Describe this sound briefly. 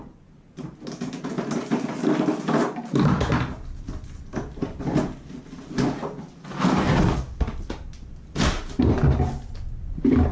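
Sheets of hex mosaic floor tile being pulled from a cardboard box and stacked: an irregular run of light clicks and clatter of tile on tile, with cardboard rustling.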